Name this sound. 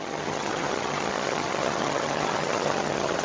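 rain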